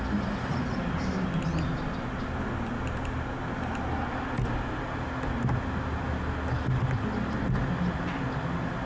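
A few sharp computer keyboard keystrokes, the loudest about halfway through and several softer ones in the following three seconds, over a steady low hum of room noise.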